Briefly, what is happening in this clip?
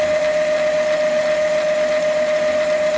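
Epson L3150 inkjet printer running its power cleaning cycle: after a few light clicks.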